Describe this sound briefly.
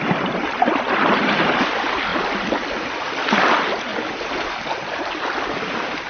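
Light wind buffeting the microphone over small waves lapping on a gravel lakeshore.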